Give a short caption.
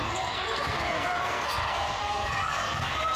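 Volleyball being played in a large, echoing gym: many overlapping voices of players and spectators talking and calling, with frequent ball hits and bounces and a few brief, high sneaker squeaks on the court.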